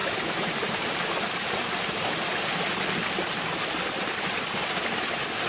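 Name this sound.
waterfall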